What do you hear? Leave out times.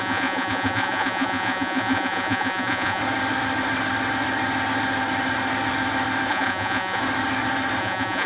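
Greenhouse spray robot running: a steady mechanical hum with a few constant tones, unchanging throughout.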